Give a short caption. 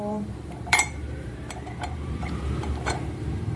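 Metal spoon clinking and scraping against a ceramic mug as thick whipped coffee is knocked off it, a few light clinks spread through, over a low steady hum.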